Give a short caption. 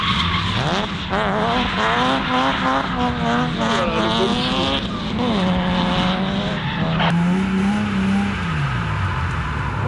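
BMW E36 328i's straight-six engine revving up and down repeatedly while drifting, with tyres squealing.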